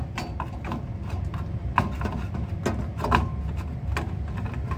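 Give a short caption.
Scattered clicks and knocks as a circuit card is slid into the card cage of a Simplex 2001 fire alarm panel and pressed home.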